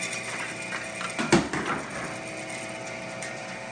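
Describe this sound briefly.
Craftsman 10-inch 21-400 benchtop bandsaw running with a steady hum.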